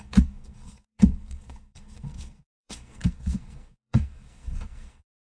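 Trading cards being handled and set down on a table: a string of short taps and knocks, about six over four seconds, over a low hum, cutting off to silence about five seconds in.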